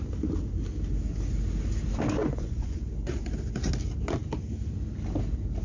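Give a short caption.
Passenger train carriage running with a steady low rumble, overlaid by rustling and handling clicks of clothing and a phone close to the microphone.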